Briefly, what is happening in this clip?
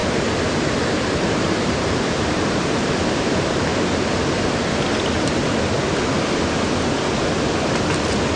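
Steady, unbroken rush of fast-flowing river water over rapids.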